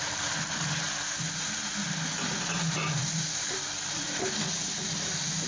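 Chopped tomatoes sizzling steadily in hot oil with onion and spice masala in a non-stick pan, stirred with a wooden spatula that scrapes and taps the pan now and then.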